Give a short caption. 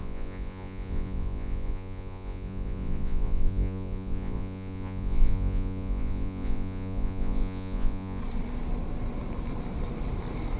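Street ambience from a walk: a steady low rumble of wind on the microphone and traffic.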